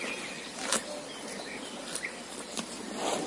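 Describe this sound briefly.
Cow cropping grass close up.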